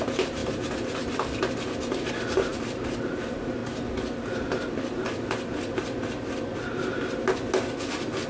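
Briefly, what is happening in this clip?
Shaving brush working shaving-soap lather over a shaved scalp: faint, soft brushing with scattered small sharp clicks.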